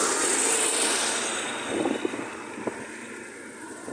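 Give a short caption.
City street traffic and wind rush heard from a moving vehicle, with engines running nearby.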